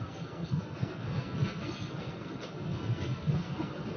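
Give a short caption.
New York City Subway A train running through a tunnel, heard from inside the front car: a steady rumble of steel wheels on the rails with a few sharper clacks over rail joints.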